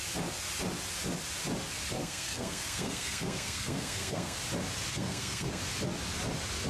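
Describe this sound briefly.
Two-cylinder class 50 steam locomotive 50 3648 passing close by under steam.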